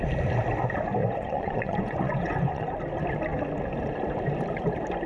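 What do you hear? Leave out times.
Scuba diving underwater.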